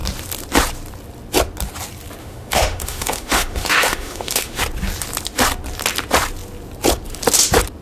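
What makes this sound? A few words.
slime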